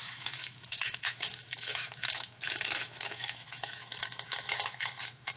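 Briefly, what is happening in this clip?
A foil Pokémon booster pack wrapper being torn open by hand.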